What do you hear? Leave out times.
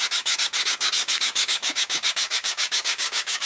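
Hand sanding of a leather-stacked shoe heel's edge and rubber top lift with a sanding block, in repeated scraping strokes, squaring the heel edge.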